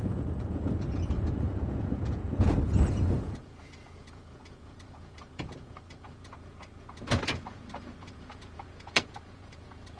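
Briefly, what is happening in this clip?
Mercedes van heard from inside the cab while driving: a steady low engine and tyre rumble.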